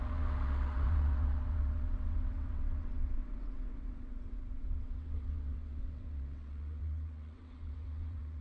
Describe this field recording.
A rooster call, the bells and some sunday noon ambience at the Saint-Corneille church. Drauffelt, St. Cornelius-Kirche, Glocken, Ein Hahnenruf, die Glocken und etwas Sonntagmittag-Atmosphäre bei der St. Cornelius-Kirche. Drauffelt, église, cloches, Un coq chante, le son des cloches et l’ambiance d’un dimanche midi à l’église Saint-Corneille. Project - Klangraum Our - topographic field recordings, sound objects and social ambiences